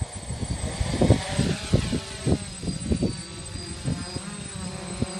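DJI Flame Wheel F450 quadcopter's motors and propellers spinning up, the whine rising in pitch about a second in as it lifts off, then a steady buzzing hover with the pitch wavering. Low buffeting thumps run underneath.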